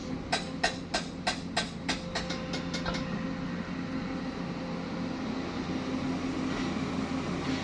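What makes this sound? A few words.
excavator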